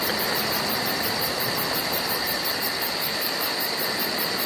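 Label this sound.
insect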